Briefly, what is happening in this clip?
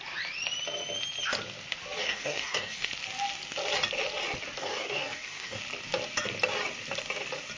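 Sliced onions sizzling in hot mustard oil in an aluminium pot, stirred with a slotted steel spoon that scrapes and taps the pot.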